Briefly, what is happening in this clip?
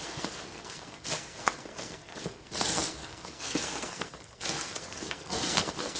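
Hands rummaging through a cardboard box of polystyrene packing peanuts, the foam pieces shifting and rustling in irregular bursts, with bubble wrap crinkling as a wrapped box is uncovered.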